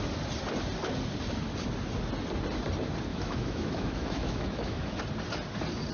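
Freight train of autorack cars rolling past close by: a steady rumble of steel wheels on the rails, with sharp clacks from the wheels every second or so.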